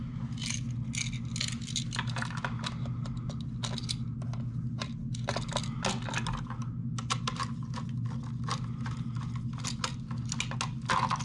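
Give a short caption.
Irregular small metallic clicks, taps and scrapes of a screwdriver working the terminal screws of an electrical outlet receptacle and its wires as they are fastened, over a steady low hum.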